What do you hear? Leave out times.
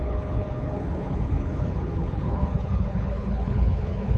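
Steady low rumble of a crane at work hoisting a lattice tower-crane mast section, with wind buffeting the microphone and faint voices in the background.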